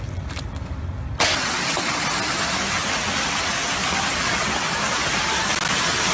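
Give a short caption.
Low rumble of a car interior with a sharp click.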